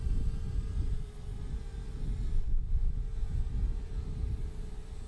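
A DJI Spark quadcopter's steady propeller hum, under a louder irregular low rumble.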